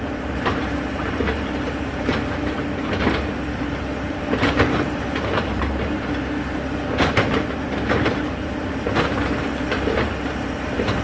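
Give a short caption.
Komatsu wheeled excavator's diesel engine running steadily under digging load, while its steel bucket scrapes into earth and rock with frequent irregular sharp knocks and crunches of stone.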